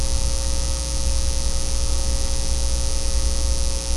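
A steady low electrical hum, with a few faint steady tones above it: room tone dominated by mains hum.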